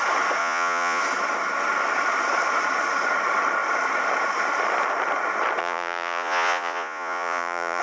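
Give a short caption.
Steady road noise of a bicycle being ridden along a road: tyre rumble and rushing air, with no clear changes.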